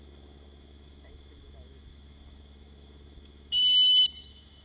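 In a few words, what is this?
dog whistle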